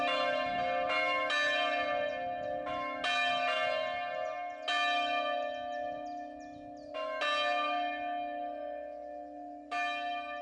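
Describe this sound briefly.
Full peal of chapel bells swinging and ringing together, the strikes overlapping into a dense clangour.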